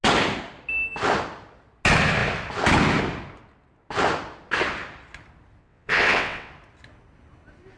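Semi-automatic competition shotgun (an Akkar) firing a fast string of about eight loud shots, in quick pairs and singles, each with a short echoing tail.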